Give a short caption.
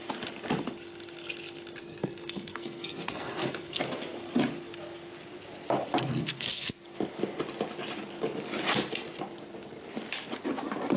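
Folding knife cutting through packing tape and cardboard on a long shipping box, with irregular scrapes, clicks and knocks of the box being handled.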